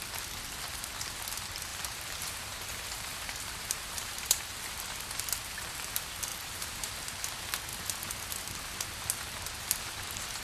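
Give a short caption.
Steady rain falling, with scattered sharp ticks throughout and a low steady rumble underneath.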